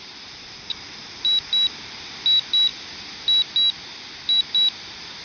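DJI Mavic Air drone controller sounding its warning: short, high double beeps repeating about once a second, starting about a second in. The drone is on automatic Return-to-Home because its battery is low.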